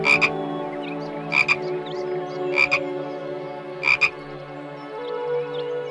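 Tree frog calling four times, about 1.3 seconds apart, each call a short double croak, over sustained soft tones that shift in pitch a couple of times. A rough, noisy sound starts near the end.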